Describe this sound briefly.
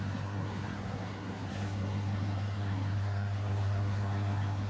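Steady low hum of an electric fan running, even and unchanging throughout.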